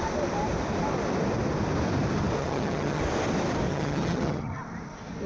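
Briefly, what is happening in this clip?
Whitewater rapids rushing and splashing around a paddle raft, with wind buffeting the camera's microphone.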